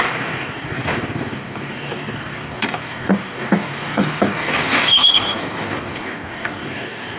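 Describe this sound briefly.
Hands handling plastic and metal parts in a van's engine bay.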